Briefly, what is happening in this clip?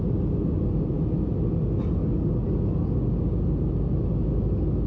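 Steady, low rumble of an Airbus A320 in flight, heard inside the passenger cabin near the wing: engine and airflow noise.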